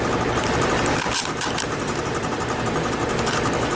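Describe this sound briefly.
Plastic 5x5 speed cube clicking and clattering as its layers are turned in quick, irregular bursts during a speedsolve, over a steady low hum.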